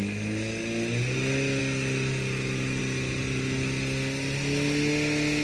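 Portable fire pump's engine revving up over the first second and a half, then running steadily at high revs as it drives water through the attack hoses.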